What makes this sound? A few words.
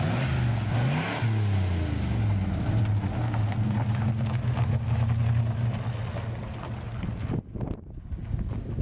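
pickup truck exhaust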